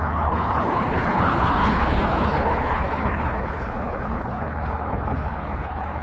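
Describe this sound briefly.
A vehicle passing by on the street.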